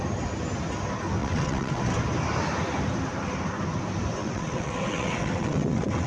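Steady road and engine noise heard from a vehicle travelling along a highway, swelling louder near the end as it draws alongside a passing truck.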